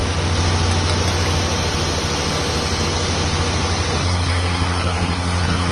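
A steady low hum of an engine or motor running, unchanging throughout.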